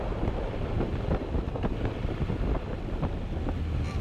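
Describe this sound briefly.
Wind rushing over the microphone of a Suzuki Bandit motorcycle ridden at road speed, with the engine running underneath.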